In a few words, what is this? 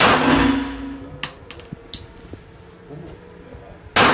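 pistol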